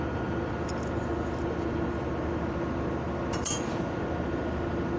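Light clinks of a glass saucepan lid and a metal car thermostat being handled as the thermostat goes into a pan of hot water. One sharper clink comes about three and a half seconds in, over a steady background hum.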